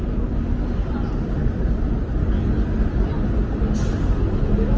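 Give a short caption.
Busy city street ambience: a steady rumble of traffic with indistinct voices of passers-by.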